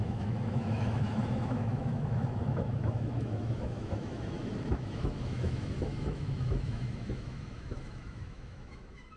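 A rail vehicle running past close by: a steady low hum and rumble with irregular knocks in the middle, fading away over the last couple of seconds.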